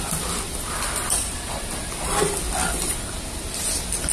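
Soft close-up eating sounds of a person eating hot instant noodles: scattered slurps and mouth noises.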